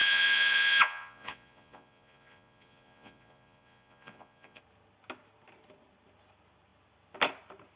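Pneumatic air tool running with a steady high whine, loosening the band clamps on the engine's intake air tube; it cuts off a little over half a second in. After that come light clicks and taps of parts being handled, with one louder knock near the end.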